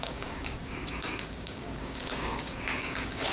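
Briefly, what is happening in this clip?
Glossy slime being kneaded, stretched and pressed by hand, giving quiet, irregular sticky crackles and pops.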